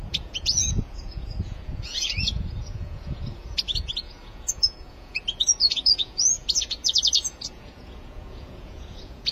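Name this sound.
goldfinch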